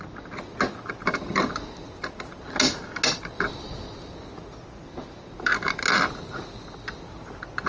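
Small metal hardware clicking and clinking as nuts, bolts and an Allen key are handled against a plastic fish-finder mounting plate, in scattered separate clicks. The loudest clicks come about three seconds in, with another short cluster about six seconds in.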